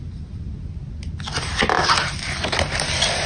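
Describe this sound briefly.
Paper pages of a hardcover picture book being turned by hand.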